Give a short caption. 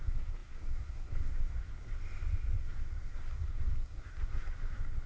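Wind buffeting a moving action camera's microphone as the rider descends through snow, with the hiss and scrape of edges sliding on snow.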